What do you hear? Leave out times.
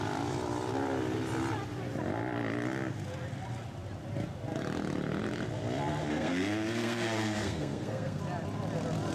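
Dirt bike engines revving up and easing off again and again as the bikes ride through the track's turns, the pitch rising and falling with each burst of throttle, with more than one bike heard at once at times.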